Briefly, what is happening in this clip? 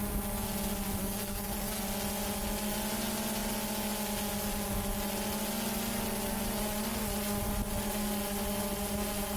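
DJI Phantom 2 quadcopter's motors and propellers buzzing steadily in flight, heard close up through the GoPro camera mounted on it, over a rush of wind noise.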